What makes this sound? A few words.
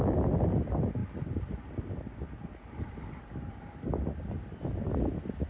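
wind noise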